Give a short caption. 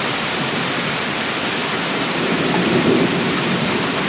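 Steady rain with rolling thunder.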